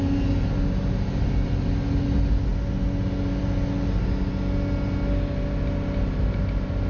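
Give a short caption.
Heavy diesel engine of earthmoving machinery running steadily under load, its pitch shifting slightly now and then.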